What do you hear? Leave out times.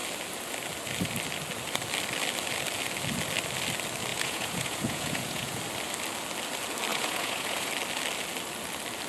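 Steady ambient background hiss with no clear single source.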